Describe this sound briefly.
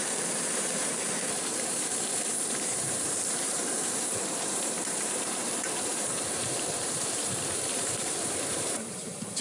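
Food sizzling as it fries in a pan, a steady hiss, with a few sharp clicks.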